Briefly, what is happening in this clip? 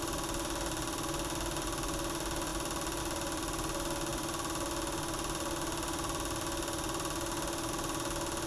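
Film projector running: a steady mechanical whir and hum that does not change.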